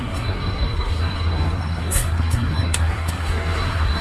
seiji morimoto @ staalplaat berlin
seiji morimoto cleaned the storefront window (with contact micros) at staalplaat.